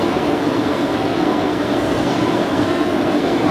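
Steady room tone of a large hall: an even hiss with a faint low hum, perhaps from the ventilation and sound system.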